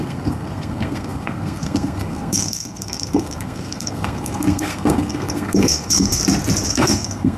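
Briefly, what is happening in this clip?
A chihuahua puppy's claws clicking and skittering on a hardwood floor as it scampers after and pounces on a small ball, in several quick flurries of pattering.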